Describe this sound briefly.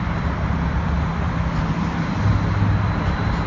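Street traffic rumbling steadily with a low engine hum as a Brookville streetcar approaches along street-running track.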